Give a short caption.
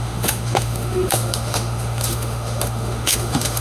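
Foam slime being kneaded and pressed by hand, giving about ten irregular sharp clicks and pops over a steady low hum.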